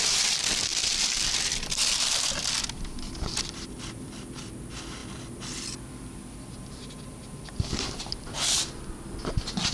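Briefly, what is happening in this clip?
Crinkling and rustling of plastic and paper being handled, with scattered knocks and clicks.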